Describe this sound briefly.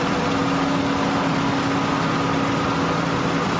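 A 30-ton-per-day millet milling line running at full operation: a loud, steady machine din of many motors and vibrating feeders together, with several held humming tones over a dense whirring noise.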